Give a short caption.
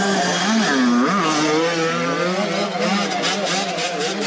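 Several 85cc two-stroke motocross bikes racing, their engines revving up and down over one another, with one steadier engine note running underneath.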